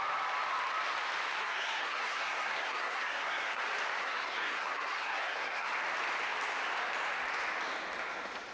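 An audience applauding steadily, dying down near the end.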